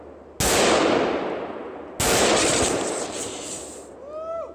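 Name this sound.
fire extinguisher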